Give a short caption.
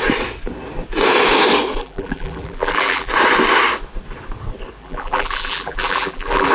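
Close-miked mouth sounds of someone eating noodles and fishballs: quick wet chewing clicks throughout.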